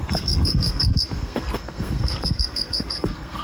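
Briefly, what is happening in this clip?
A cricket chirping.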